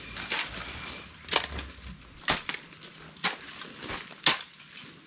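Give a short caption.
Hoe and shovel blades striking the ground as soil is dug and moved to level it.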